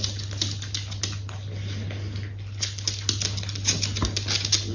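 Small dogs' claws clicking and tapping irregularly on a hard laminate floor as two Japanese Chins scuffle and shuffle around each other, faint, over a low steady hum.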